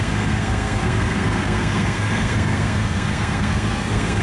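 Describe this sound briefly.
Helicopter cabin noise: the rotor and engine drone steadily, heard from inside the cabin.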